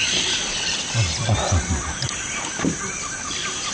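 Rainforest ambience: a steady high-pitched insect drone, with a few faint low pulses about a second in and a single sharp click a little past two seconds.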